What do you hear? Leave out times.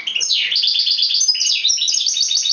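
European goldfinch singing.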